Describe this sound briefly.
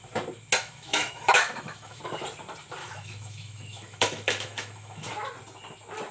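Plates clinking and clattering against each other as they are washed by hand.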